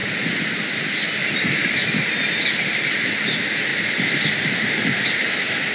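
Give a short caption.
Outdoor ambience from a nest camera's microphone: a steady hiss with scattered faint, short high chirps from distant birds.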